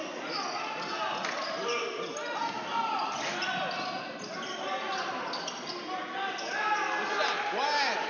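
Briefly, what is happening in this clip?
Basketball being dribbled on a hardwood gym court, with players' and spectators' voices echoing through the large gym.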